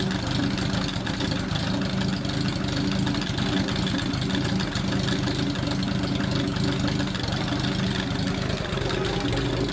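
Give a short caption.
Customised Kawasaki Z1 900 Super Four's air-cooled inline-four engine idling steadily, with no revving.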